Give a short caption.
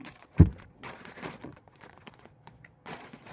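Crinkling and rustling of crinkly material being handled, in irregular bursts.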